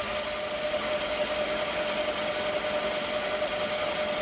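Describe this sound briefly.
Milling machine running with an end mill taking a facing cut across a metal bar in a vise: a steady motor whine over a hiss.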